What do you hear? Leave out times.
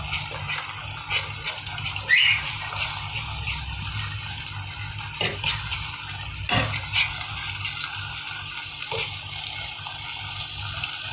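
Beaten eggs frying in hot oil in a nonstick pan with a soft sizzle, as a utensil stirs them and scrapes and clicks against the pan now and then.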